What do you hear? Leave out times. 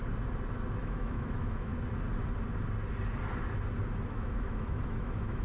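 Steady low road and engine rumble of a car driving along, with several short whooshes of other vehicles going past.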